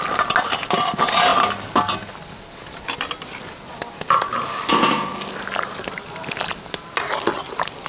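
Scattered clinks and knocks of metal on metal as vegetables and mushrooms are tipped off a metal tray into a large aluminium pot of steaming soup and stirred with a metal ladle.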